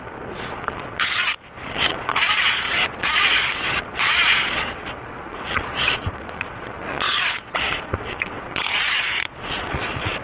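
Short, irregular bursts of rustling and scraping, with one sharp click about five and a half seconds in.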